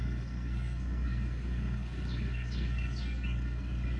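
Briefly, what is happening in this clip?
A boat's generator running with a steady low hum. Small birds chirp a few short phrases over it now and then.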